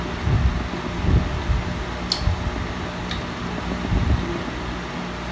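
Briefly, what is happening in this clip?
Electric stand fan running with a steady whir and faint hum. Faint clicks and low bumps come through it.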